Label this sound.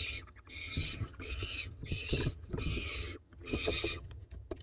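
barn owl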